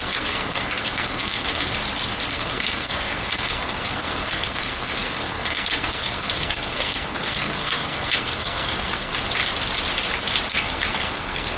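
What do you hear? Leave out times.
Heavy rain falling: a steady, dense patter of countless drops, mostly high-pitched.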